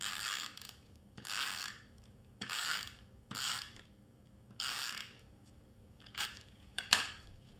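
Handheld adhesive tape runner drawn across cardstock in about seven short strokes, each a dry ratcheting rasp as the tape feeds out; the last stroke is short and sharp.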